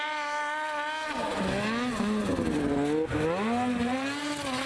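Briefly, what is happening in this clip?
Snowmobile engines revving hard on a steep snow hillclimb, the pitch rising and falling with the throttle.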